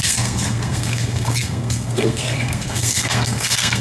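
Paper envelope being pulled and torn open by hand: a few short rustles and crinkles near the start and again around two and a half to three and a half seconds in.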